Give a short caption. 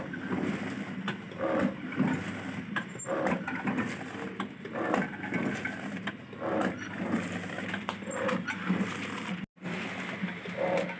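Automatic naswar packing machine running.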